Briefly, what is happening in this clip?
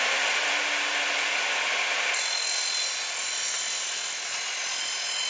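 Evolution R255SMS multi-material sliding mitre saw with its 24-tooth blade running at speed and cutting through thin aluminium stud channel. The cutting noise is loud and continuous, with a steady high-pitched ring over it.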